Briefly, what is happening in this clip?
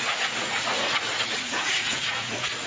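Compressed air hissing loudly and steadily from a hose.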